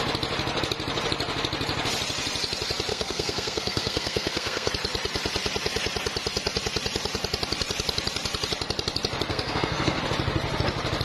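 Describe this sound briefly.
Homemade engine-driven table circular saw ripping a teak log into boards: the engine runs steadily while the spinning blade cuts through the wood with a rasping whine that swells and eases several times as the log is pushed through.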